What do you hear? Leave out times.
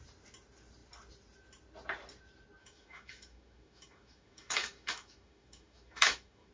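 Antique German Kienzle clock movement running: the escapement ticks faintly and steadily as the pendulum swings.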